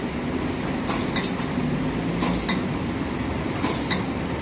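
Pneumatic dough divider cycling: each cut gives a short double clack, repeating about every second and a half (three times) over a steady machine hum, as portions of dough drop out.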